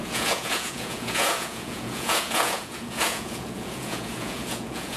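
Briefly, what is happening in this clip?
Bubble wrap being cut with scissors and pulled apart by hand.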